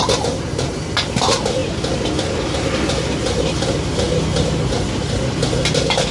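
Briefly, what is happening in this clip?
Metal spatula and ladle clanking and scraping against a large wok as fried rice is stir-fried and tossed, in quick irregular strokes over a steady background noise.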